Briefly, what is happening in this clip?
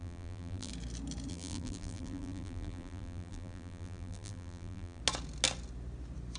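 Scattered light clicks and taps of plastic cups and a small bowl being handled on a stone countertop while thick chamoy sauce is poured into the cups, over a low steady hum.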